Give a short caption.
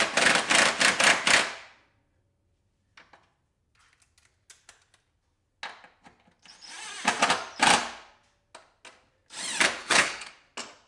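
Cordless power driver spinning the nuts down on the strut-top studs to hold a strut tower bar.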